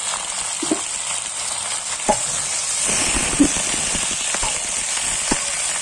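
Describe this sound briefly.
Pak choy and shrimp stir-frying in a hot wok: a steady sizzle of oil, with occasional light scrapes and taps of a metal utensil against the pan.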